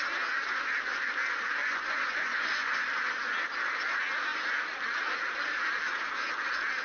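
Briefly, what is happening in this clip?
A large flock of domestic ducks quacking together in a constant, dense chatter of overlapping calls.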